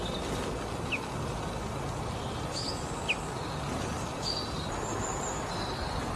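Outdoor garden ambience: a steady low background noise with scattered faint chirps and short calls of small songbirds, and a couple of sharp clicks near the end.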